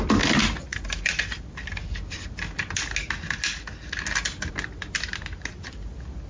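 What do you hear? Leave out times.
Diecast metal toy cars being handled over a plastic storage box full of more cars: small doors clicking open and shut and metal bodies clattering against one another, in irregular bursts of clicks with quieter gaps between and a few louder knocks.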